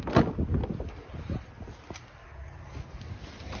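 Ram 4500 pickup's rear door handle pulled and the door latch clicking open, with a cluster of sharp clicks and knocks in the first second and a few lighter ticks after. A low wind rumble on the microphone runs underneath.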